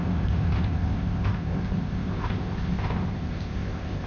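A sailboat's engine runs at a steady speed, a constant low drone with no change in pitch.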